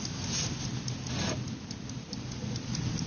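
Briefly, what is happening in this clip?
Antique verge fusee pocket watch running: its verge escapement gives a faint, fast, even ticking.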